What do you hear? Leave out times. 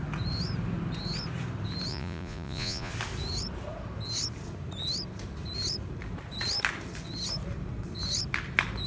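Nestlings begging in the nest.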